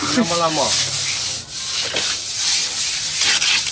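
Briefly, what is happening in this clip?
Plastering tool scraping and rubbing over a cement-plastered wall in repeated, uneven strokes.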